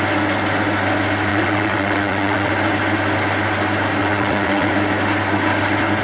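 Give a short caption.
Metal lathe running steadily, its chuck turning a bolt while a twist drill fed from the tailstock bores the bolt's central gallery.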